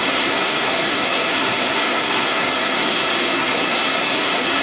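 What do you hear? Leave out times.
Large-format UV-curing printers running: a steady machine whir of fans and blowers with a constant hum.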